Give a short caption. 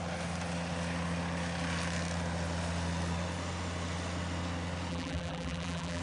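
Rayco tracked forestry mulcher's diesel engine running steadily and loudly under load as the machine clears a path through brush.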